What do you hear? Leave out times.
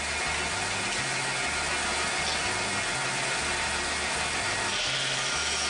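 A Yates American 30-inch Snowflake bandsaw from the late 1930s or early 1940s runs steadily while its blade cuts thin strips off an oak block.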